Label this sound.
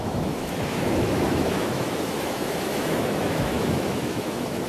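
wind and water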